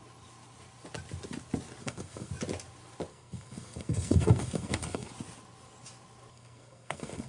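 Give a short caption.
A cat scratching and pawing at a fabric mat on a wooden floor: irregular scrapes, rustles and light taps.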